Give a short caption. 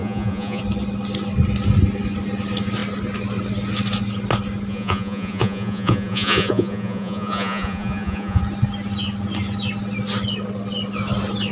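Pieces of dried cow-dung cake being broken and handled by hand: faint scratching and crumbling.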